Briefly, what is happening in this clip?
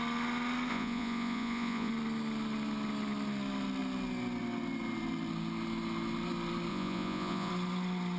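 MV Agusta F3 800's inline three-cylinder engine at full throttle on track, its note climbing and falling through the gears.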